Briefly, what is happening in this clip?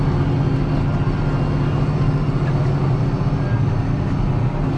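Deutz-Fahr 6185 TTV tractor's six-cylinder diesel engine running steadily, heard from inside the cab as a constant low drone.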